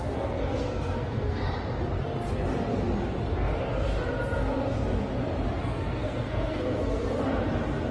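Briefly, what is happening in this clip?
Indistinct chatter of visitors in a large indoor hall, over a steady low rumble.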